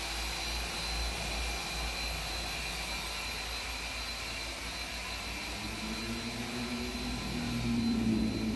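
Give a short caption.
Electric machine polisher running steadily as its foam pad buffs a car's painted door panel, a continuous motor whine whose pitch wavers as it is worked.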